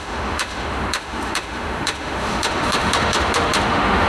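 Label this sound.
clicks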